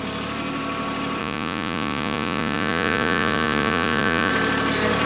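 A TYM compact tractor's diesel engine running steadily at low speed as it pulls a seed planter across tilled ground, growing a little louder about halfway through.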